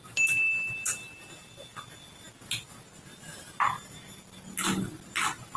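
Sharp little snaps and clicks of raw water spinach (kangkung) stems being broken apart by hand, with a brief steady high beep about half a second in. The clicks crowd together near the end into crunchy eating sounds as food goes into the mouth.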